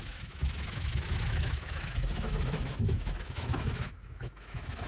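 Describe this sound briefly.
A stiff bristle brush scrubbing a liquid over the rough wooden lid of an old chest, a steady scratchy rubbing.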